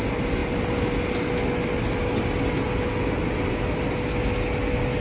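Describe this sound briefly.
Steady road and engine noise inside a moving motorhome, heard from the living area.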